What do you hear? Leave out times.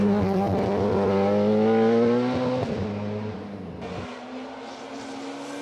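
BMW 320i STW (E36) race car's naturally aspirated 2-litre four-cylinder, breathing through individual throttle bodies, revving hard between corners. The pitch climbs in repeated runs and drops back on the brakes.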